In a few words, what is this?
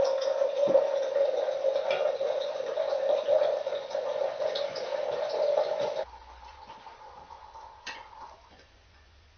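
samovar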